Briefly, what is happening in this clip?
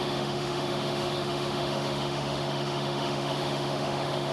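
An engine running steadily at an unchanging speed.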